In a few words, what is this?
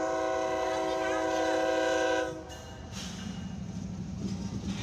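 train horn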